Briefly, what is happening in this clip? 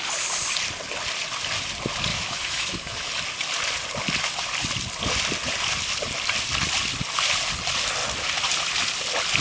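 A carabao (water buffalo) and the plow it drags splashing steadily through the water and mud of a flooded rice paddy.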